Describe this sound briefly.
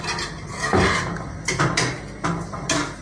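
A few scattered light knocks and clicks.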